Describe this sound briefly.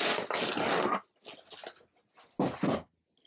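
Thin white wrapping sheet crinkling and rustling as it is handled and folded.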